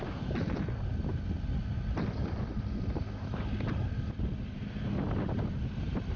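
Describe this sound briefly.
Motorcycle engine running as the bike rides slowly through town, with steady low engine tones that shift in pitch as the rider changes speed.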